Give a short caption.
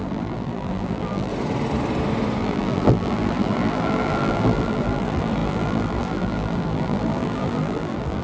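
Street ambience: a steady wash of traffic noise from vehicles on the road.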